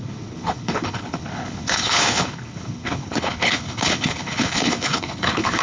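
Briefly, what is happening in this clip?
Hands tearing open a toy car's blister pack.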